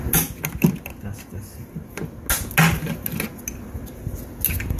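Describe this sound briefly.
Scattered light clicks and taps of a screwdriver working a plastic retainer clip loose.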